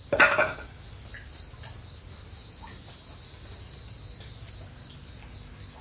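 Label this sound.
hammer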